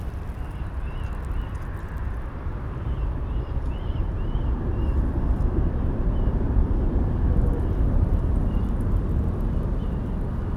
Kopli, Tallinn, Estonia - Balti Jaam
Dry leaves rustle at the tramway stop near Balti Jaam.